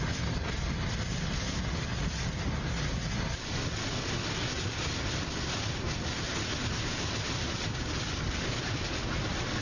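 Hurricane-force wind and rain: a loud, steady rushing noise with a heavy low rumble, and a slight change in the noise about three and a half seconds in.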